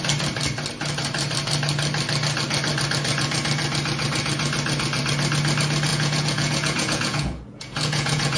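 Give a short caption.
Kingmax GC0302 industrial sewing machine stitching a seam, with a fast, even run of stitches.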